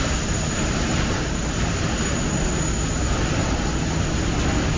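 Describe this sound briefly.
Steady indoor airport-terminal ambience: an even hiss over a low hum, with a faint thin high whine running through it.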